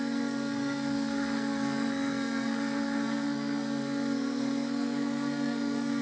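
Quadcopter drone's electric motors and propellers running steadily: an even, unchanging whine over a constant rushing hiss.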